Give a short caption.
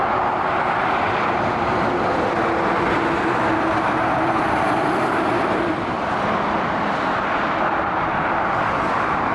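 Steady road traffic: continuous tyre noise from cars, vans and lorries on a dual carriageway, with the low hum of lorry diesel engines coming and going as they pass.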